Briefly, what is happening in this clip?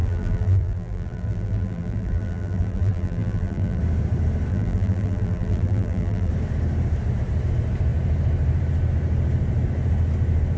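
ADL Enviro 400 MMC double-decker bus running at speed, heard from inside the upper deck.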